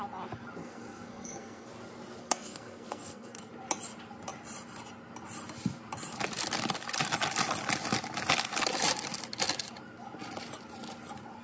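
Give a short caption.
A serrated kitchen knife slicing sausage on a ceramic plate, the blade clicking against the plate again and again at irregular moments.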